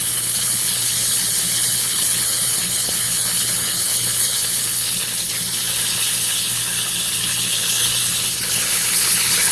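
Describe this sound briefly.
Beef rump roast searing in hot oil in a slow cooker pot, a steady sizzle as the side browns, over a low steady hum.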